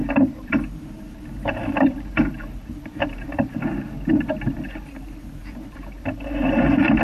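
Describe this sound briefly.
Sailboat under way: a steady rush of wind and water along the hull.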